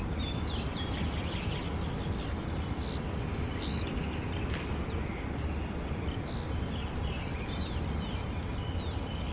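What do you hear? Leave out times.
Songbirds chirping continuously, many short rising and falling calls, over a steady low rumble of outdoor background noise that neither grows nor fades.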